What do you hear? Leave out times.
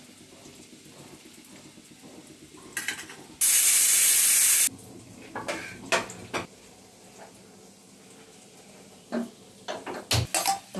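Triple Leaf aluminium pressure cooker venting steam through its weight valve.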